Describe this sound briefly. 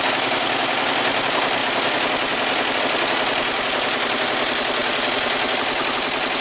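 Multi-head commercial embroidery machine: a few clicks and knocks.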